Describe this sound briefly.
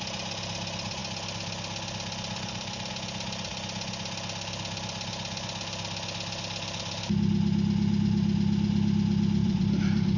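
A 1955 Nash Metropolitan's small Austin-built four-cylinder engine idling steadily, heard at the open engine bay.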